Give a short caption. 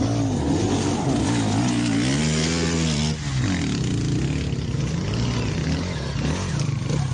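Enduro dirt bike engine revved hard in repeated bursts, rising and falling in pitch, as the bike is pushed up a steep muddy climb.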